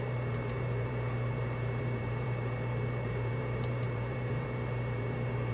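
Two faint double clicks of a computer mouse, about half a second in and about four seconds in, over a steady low electrical hum with a thin high whine.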